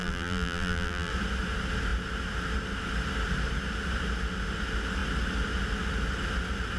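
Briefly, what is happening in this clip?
Tanarg air trike's pusher engine and propeller running steadily in level cruise flight, an unbroken drone that holds the same pitch and loudness.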